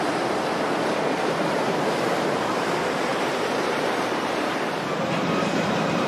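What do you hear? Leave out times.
Steady rushing noise of water and wind on the microphone from aboard a moving boat, with a few faint steady tones underneath.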